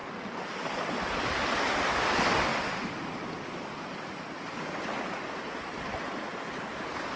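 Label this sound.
ocean waves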